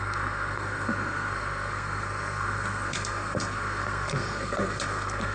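Pot of water heating on a stove with a metal slotted spoon held in it: faint scattered ticks and small clicks, a handful in the second half, over a steady low hiss.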